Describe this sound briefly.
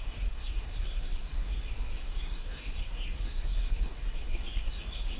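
Birds singing, a continuous run of quick, high chirps and twitters, over a low steady rumble.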